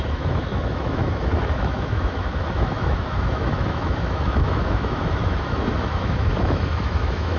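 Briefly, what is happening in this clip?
Wind buffeting the microphone of a moving camera, a steady rushing rumble with road traffic under it.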